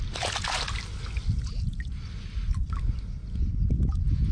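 Water splashing and trickling as a gill net is handled in the water and fish are worked free, with a few short splashes, the strongest about half a second in, over a steady low rumble.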